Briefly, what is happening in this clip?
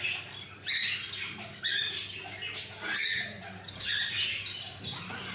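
Cockatiels pecking and nibbling at a boiled egg in a plastic dish, a steady run of small quick clicks and taps, mixed with short bird chirps and calls.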